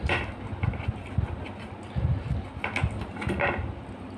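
Close-up eating sounds: chewing and wet mouth smacks while eating fried pomfret by hand, with a few sharp smacking clicks.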